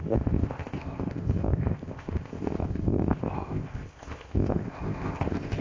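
Wind buffeting the microphone over the clatter and crunch of a gravel bike riding a rough, rocky dirt track, with many small knocks and rattles.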